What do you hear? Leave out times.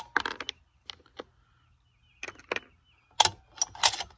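Bolt of a 6BR bolt-action rifle being cycled after a shot: two runs of sharp metal clicks and clacks.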